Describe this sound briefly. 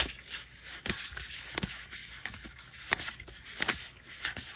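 Magic: The Gathering trading cards sliding against each other as they are flipped through in the hand one at a time: faint, irregular clicks and paper rustles.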